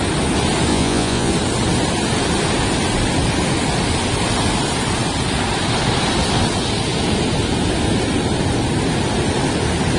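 Steady rush of surf from a rough sea running big waves, mixed with wind noise.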